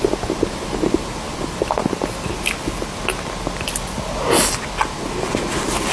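Close-up wet mouth sounds of eating soft cream cake: small lip smacks, sticky clicks and squishy chewing, scattered irregularly, with a couple of brief louder breathy slurps.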